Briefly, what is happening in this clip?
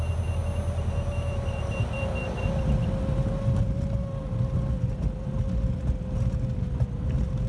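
Light aircraft's piston engine and propeller heard from inside the cockpit, a steady drone through the final approach.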